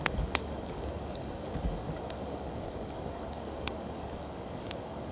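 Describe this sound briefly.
Wood campfire crackling, with sharp pops scattered irregularly through it.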